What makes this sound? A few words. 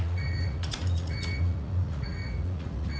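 elevator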